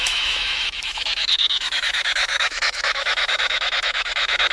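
Spirit box (radio sweep device) sweeping through stations: loud hissing radio static, switched on suddenly, chopped into rapid, even pulses as it scans from channel to channel.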